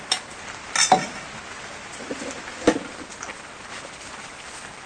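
Steady rain falling, with a few sharp clicks and knocks of utensils against bowls. The loudest comes about a second in and another sharp one near three seconds.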